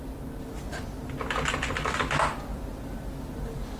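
A short run of keystrokes on a computer keyboard, about one and a half seconds in, typing a password into an authentication prompt.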